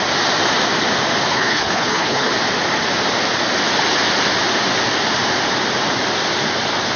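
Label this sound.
ocean waves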